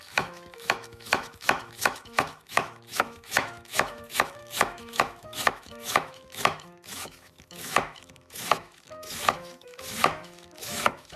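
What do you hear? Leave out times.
Chef's knife shredding cabbage on a wooden cutting board.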